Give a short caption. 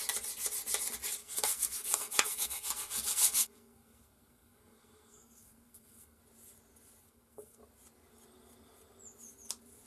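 Brisk hand rubbing on the wooden rear handle (tote) of a hand plane.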